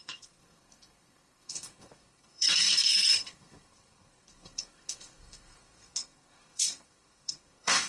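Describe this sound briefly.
Stainless-steel chopsticks and a spoon tapping and clinking against bowls and dishes: scattered light taps.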